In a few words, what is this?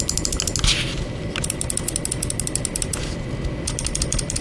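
computer mouse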